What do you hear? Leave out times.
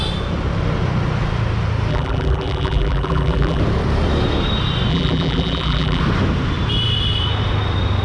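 Steady rumble of a TVS Jupiter scooter riding through road traffic, with vehicle horns tooting several times.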